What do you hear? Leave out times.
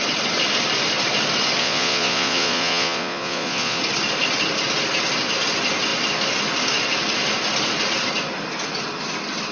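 1928 Rolls-Royce Phantom I's straight-six engine being test-started for the first time in fifteen years.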